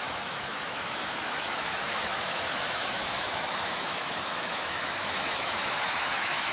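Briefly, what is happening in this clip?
Flash-flood water rushing over the ground.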